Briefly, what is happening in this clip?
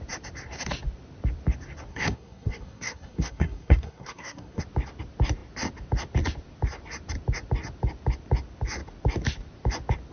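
Pen writing on paper.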